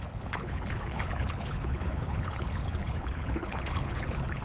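Kayak paddle strokes: water splashing and dripping off the blades of a double-bladed paddle, with many small irregular drips over a steady low rumble.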